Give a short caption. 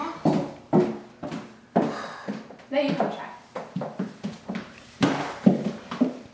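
Indistinct talking, with high-heeled shoes clacking in a regular walking rhythm on a hardwood floor.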